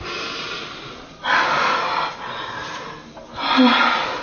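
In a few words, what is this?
breathing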